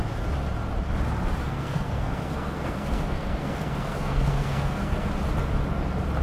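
Quad Mercury Racing 450R supercharged V8 outboards running steadily at low cruising speed, a low engine hum under the wash of water along the hull. Wind noise on the microphone.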